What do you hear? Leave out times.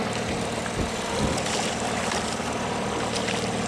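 Outboard motor running steadily at trolling speed, with wind and water noise. Scattered sharp clicks and knocks sound on the boat.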